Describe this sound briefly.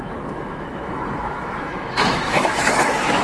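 Dashcam recording of a car driving, with steady road and engine noise.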